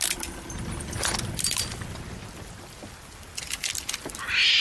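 Several flintlock pistols being drawn and cocked: a run of sharp metallic clicks and rattles in three loose groups, with a short hiss near the end.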